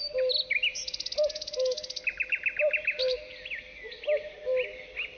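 Birds singing: a low two-note call, falling from the first note to the second, repeats about every second and a half, over higher chirps, quick trills and sweeping notes from songbirds.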